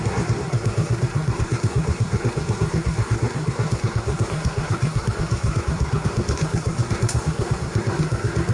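Yamaha Fino 125 scooter's single-cylinder engine idling through a gutted muffler, making a steady, even chug of exhaust pulses.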